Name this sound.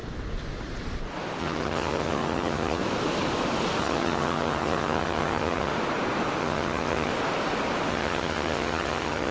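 surf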